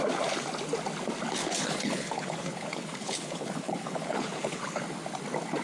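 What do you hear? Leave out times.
Kayak paddle strokes in river water: the blades dip and splash.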